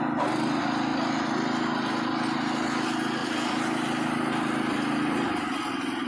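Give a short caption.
Predator 212cc single-cylinder four-stroke engine on a riding tractor running steadily while the tractor is driven.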